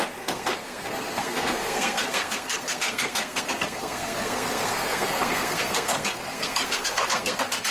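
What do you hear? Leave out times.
Small air-powered grinder with an abrasive disc running against steel, grinding through the spot welds that hold a door skin. It is broken by several runs of quick, sharp hammer blows on the sheet metal.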